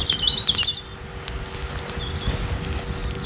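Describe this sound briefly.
Small campfire of twigs and dry tinder burning with frequent small crackles and pops over a low rumble. Small birds chirp and twitter at intervals.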